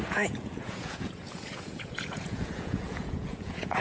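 Wind rumbling on the microphone over shallow, stirred-up tide-pool water, with a few small clicks. A brief vocal sound comes just after the start.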